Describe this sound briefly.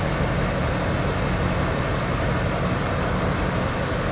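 Alsthom (ALS) diesel-electric locomotive standing with its diesel engine idling: a steady, even low hum.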